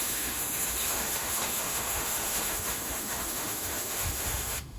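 Garden hose spray nozzle spraying water onto a car's front end and radiator: a steady hiss of spray that cuts off suddenly near the end.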